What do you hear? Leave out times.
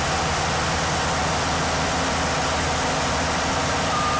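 Caterpillar 988H wheel loader's C18 diesel engine running loud and steady at close range.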